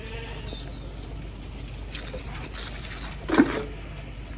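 A single short, loud dog bark about three and a half seconds in, over faint sounds of Zwartbles sheep feeding at a metal trough.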